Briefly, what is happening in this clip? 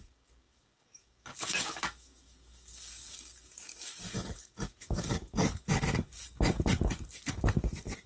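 Hand carving tool cutting into a wooden printing block: irregular runs of short scraping strokes as the blade digs through the wood.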